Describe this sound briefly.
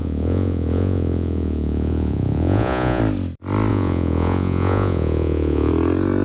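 Trail motorcycle engine running under way, its revs rising and falling.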